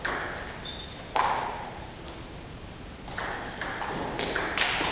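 Table tennis ball clicking sharply off the table and bats, with echo from a large hall. A few separate hits come in the first half, then a quick rally of hits starts about three seconds in, the loudest near the end.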